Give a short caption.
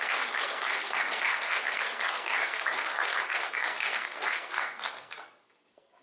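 Audience applause.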